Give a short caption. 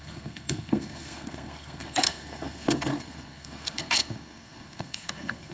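Handling noise from multimeter test leads and an alligator clip being moved on a compressor's metal terminal pins: a scatter of short clicks and light rustles.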